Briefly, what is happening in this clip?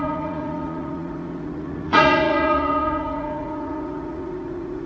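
Church bells tolling.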